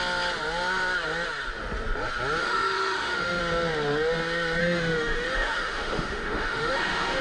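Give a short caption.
Two-stroke gas chainsaw running hard, cutting through dry palm fronds and frond bases.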